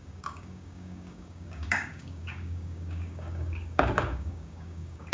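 A spoon tapping and scraping on a plate, then a plastic food container being grabbed and handled: a few scattered clicks and knocks, the loudest about three and a half seconds in and just before the end.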